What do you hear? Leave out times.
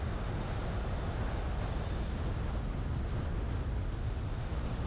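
A car driving along a road: steady low road and tyre rumble with wind noise, holding an even level throughout.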